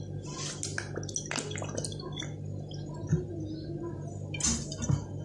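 Worcestershire sauce dripping and splashing from a glass bottle onto raw chicken wings in a bowl, faint, with a few small clicks, over a steady low hum.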